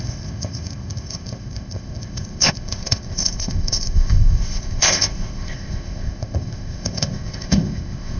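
Small metal clicks and scrapes as a nut, washer and wire ring terminal are worked by hand on a starter solenoid's terminal stud. One sharp metallic click about five seconds in and another near the end stand out.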